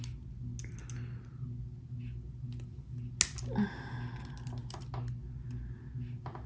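Scattered small clicks and taps of curved jewelry pliers and thin wire being worked while wrapping a wire end around itself, with one sharp click about three seconds in. A steady low hum runs underneath.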